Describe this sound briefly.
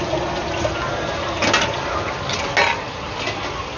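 A long metal ladle stirring and scraping a stir-fry of vegetables and pork skin in a big metal pan over a steady sizzle, with a few sharp clanks of ladle on pan.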